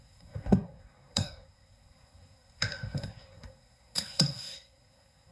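Metal spoon knocking and clinking against a glass jar and a metal bowl while scooping cornflour: about six separate sharp taps, a couple of them in quick pairs, some with a short ring.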